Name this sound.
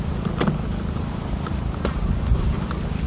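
digging tool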